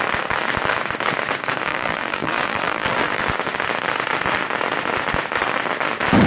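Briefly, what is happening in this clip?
Strings of firecrackers going off in a dense, continuous crackle.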